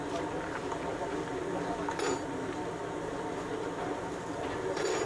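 Two sharp metal clanks, about two seconds in and again near the end, from tools and parts being worked on while a military vehicle is refitted, over a steady background hum.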